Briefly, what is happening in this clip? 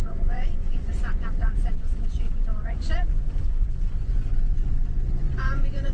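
Steady low road and engine rumble inside a moving motorhome's cab. An intermittent voice comes and goes over it.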